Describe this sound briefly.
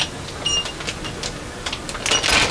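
Plastic model-kit parts and their bags being handled and sorted: light scattered clicks and crinkles.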